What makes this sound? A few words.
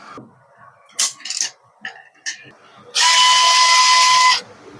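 air blower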